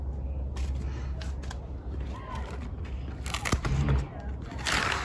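Garden scissors cutting bottle gourd (opo) vines: a sharp snip a little under three and a half seconds in, with brief rustles of leaves and vines around it, one about four and a half seconds in.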